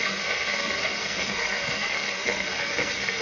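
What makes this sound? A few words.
steam locomotive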